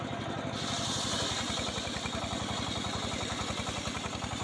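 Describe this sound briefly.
Engine-driven portable circular sawmill running steadily while its blade rips acacia logs.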